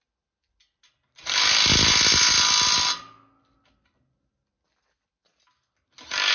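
Cordless drill-driver running in two bursts of a little under two seconds each, driving bolts to fix a caster's steel mounting plate to the frame; the second burst cuts off sharply near the end.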